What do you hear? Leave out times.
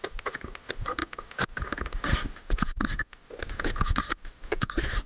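Close-up handling noise from jigging.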